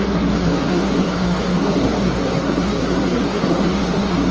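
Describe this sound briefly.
Tank water pump or aerator running steadily: a constant low hum under the even rush of moving water.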